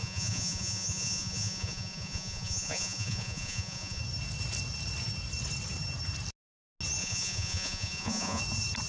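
Outdoor woodland ambience: a steady, high-pitched insect drone over a low rumble, with a few faint chirps and short clicks. The sound cuts out completely for about half a second midway.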